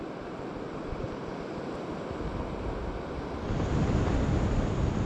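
Steady rush of river water, with wind buffeting the microphone as a low rumble that comes in about halfway through and grows louder.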